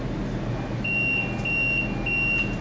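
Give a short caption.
Light-metro tram standing at an underground platform with its equipment humming.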